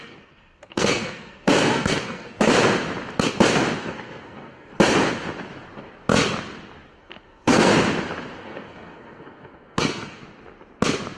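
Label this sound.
firework cake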